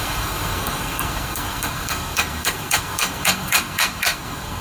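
A dozen light hammer taps on the small steel head of a tiny ball peen hammer, driving it down onto its wooden handle. The taps come three to four a second, each a sharp metallic click, and grow louder before stopping.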